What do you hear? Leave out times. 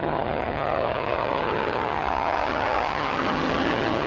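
Formation of six F-16 Fighting Falcon jets flying past.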